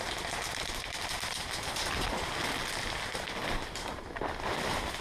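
Footsteps crunching through dry leaf litter and brush rustling against clothing and the rifle as a player walks through woodland undergrowth, with irregular small cracks of twigs and leaves.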